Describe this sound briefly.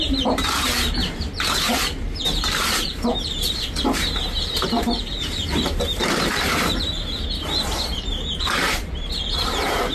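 Chickens clucking amid dense high-pitched chirping, with scattered short knocks.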